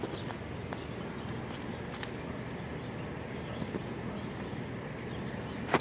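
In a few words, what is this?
outdoor ambience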